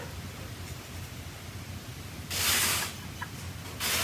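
A paint brush swept once across watercolour paper, a scratchy stroke about half a second long a little after the middle, with a faint tick of the brush meeting the paper at either side. A low steady hum runs underneath.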